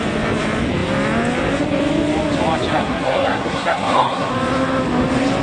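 Autograss single-seater race cars running on a dirt track, their engine notes slowly rising and falling in pitch as they accelerate and lift off.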